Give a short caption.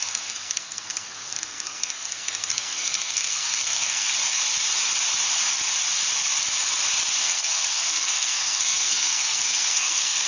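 N-scale model trains running on plastic track: a steady hiss of wheels and motors with fine rapid clicking.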